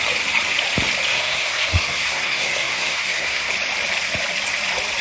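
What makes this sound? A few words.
stream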